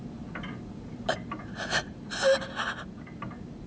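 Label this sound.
clock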